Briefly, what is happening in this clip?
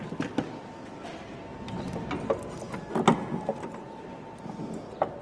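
Metal hand tools clicking and knocking in a car's engine bay as a wrench undoes the bolts of a diesel fuel filter bracket: scattered sharp clicks throughout.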